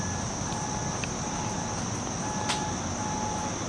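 Steady high-pitched drone of insects calling in late summer, over a low background rumble, with a soft short beep repeating about twice a second.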